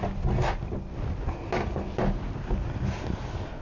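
A few sharp metallic clicks and knocks of a steel ruler and knife against a stainless steel worktop while puff pastry edges are trimmed. The two loudest clicks come about halfway through, half a second apart.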